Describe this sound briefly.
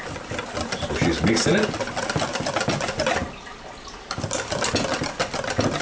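Wire whisk beating a runny batter in a stainless steel bowl.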